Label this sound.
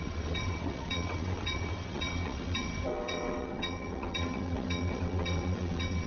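railroad crossing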